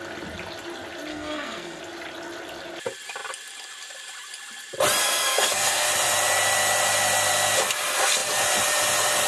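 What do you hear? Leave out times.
A low steady hum with faint water trickling.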